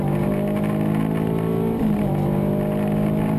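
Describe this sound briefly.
Rally car's engine heard inside the cabin, driven hard along a special stage: the engine note climbs in pitch under acceleration and drops back at each gear change or lift, over and over.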